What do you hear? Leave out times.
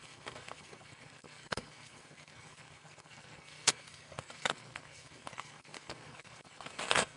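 Dry brush, grass and twigs crackling and snapping underfoot as someone walks through undergrowth.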